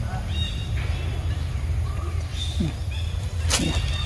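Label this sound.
animal call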